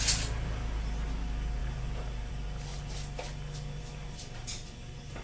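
Wok of vegetables in coconut milk simmering on a gas burner: a steady low rumble that fades after about four seconds, with a short hiss just after the start and a few faint clicks later.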